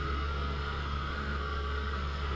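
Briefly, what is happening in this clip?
Piston engine and propeller of a single-engine light aircraft droning steadily, heard inside the cockpit on the approach to landing.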